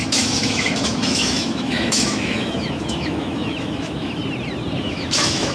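Chicks peeping: many short, high, falling chirps. A wire-mesh cage gate rattles three times, the last clatter near the end.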